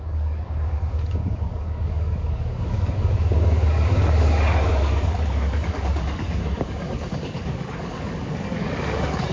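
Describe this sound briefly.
MBTA commuter rail train of bilevel coaches passing at speed.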